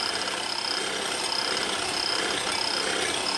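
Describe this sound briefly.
Electric hand mixer running at speed, its steel beaters whipping cream in a ceramic bowl with a steady motor whine and a faint, even rattle.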